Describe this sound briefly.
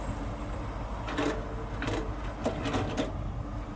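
Heavy diesel engines of an excavator and dump truck running steadily.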